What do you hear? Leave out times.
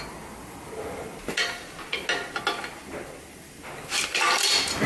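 Metal clinks, knocks and scraping as a vintage Peugeot bicycle's bottom bracket is taken apart by hand: the spindle is drawn out and an open-ended spanner works the cup out of the steel frame's shell.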